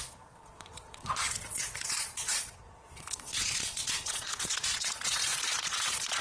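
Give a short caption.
Thin clear plastic bag crinkling and rustling as fingers handle and pull it open to get at small plastic toy pieces. It comes in bursts.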